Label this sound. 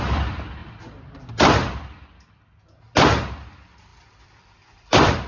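pistol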